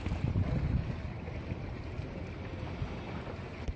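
Wind buffeting the microphone in gusts, over a steady rush of wind and sea; a click near the end, after which it is quieter.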